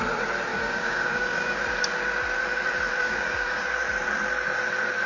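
Electric food processor running steadily on one speed, its blade chopping soaked lentils with parsley into small pieces: a steady motor whine over the churning of the mixture.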